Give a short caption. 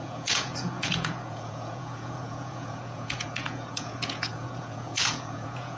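Computer keyboard typing: irregular keystrokes in short clusters separated by pauses, with a few louder single key strikes, over a faint steady low hum.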